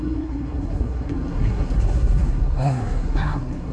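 Steady low rumble of engine and road noise inside a moving vehicle's cab, with a constant hum running underneath.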